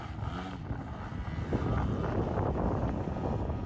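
GP123 engine with tuned exhausts on a Pilot RC Extra 330LX aerobatic model plane, running in flight with its pitch bending up and down and getting louder about one and a half seconds in. Wind rumbles on the microphone underneath.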